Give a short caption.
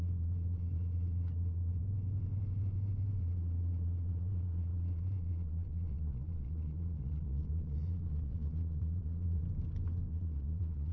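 Chevrolet Silverado 2500HD's 6.0-litre Vortec V8 with an aftermarket exhaust, driving.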